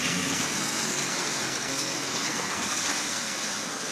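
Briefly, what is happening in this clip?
Street traffic.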